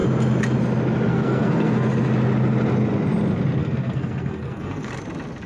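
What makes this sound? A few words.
generator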